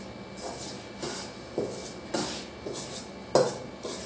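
Metal spatula scraping and stirring flour in a large aluminium pan, about eight strokes roughly every half second. This is flour being dry-toasted in the pan and kept moving so it browns without burning.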